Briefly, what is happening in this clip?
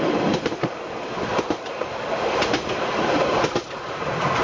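Heritage train running along the track, its wheels clicking over the rail joints under a steady rumble.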